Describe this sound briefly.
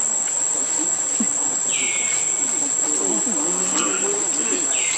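A steady, high-pitched insect drone, like crickets or cicadas.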